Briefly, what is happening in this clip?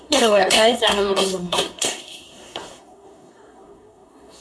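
Chopsticks and a metal spoon clinking and scraping on a steel plate as a boiled egg is broken up, a series of sharp clinks.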